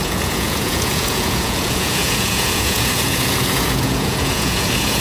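Steady rush of water from a large plaza fountain, an even hiss with no breaks.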